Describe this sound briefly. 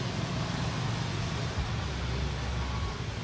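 A steady low rumble of outdoor background noise, with an even hiss above it.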